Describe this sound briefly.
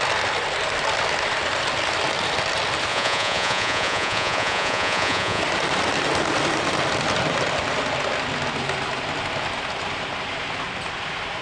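HO scale model trains running on the layout track: a steady rattling hiss of wheels and motors.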